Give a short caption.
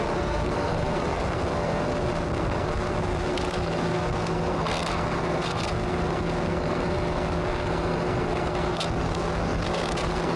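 Motor vehicle cruising at highway speed: a steady engine tone that holds one pitch, mixed with wind and road noise.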